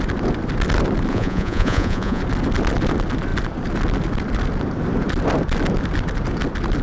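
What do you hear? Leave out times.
Loud wind rumble on the microphone with constant rattling and knocking from riding over a rough, bumpy dirt road.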